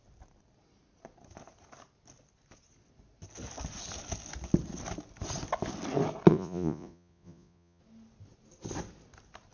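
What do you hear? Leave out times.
Clear plastic packaging bag crinkling and rustling in several bouts, with light knocks and clicks as a keyboard and its cardboard box are handled during unpacking.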